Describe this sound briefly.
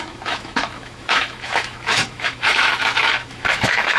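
Scattered clicks and rustles of small parts and packaging being handled.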